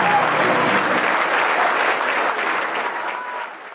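Audience applauding at the end of a sung jota, the last of the singer's note and the plucked-string accompaniment dying away in the first half second. The applause fades out near the end.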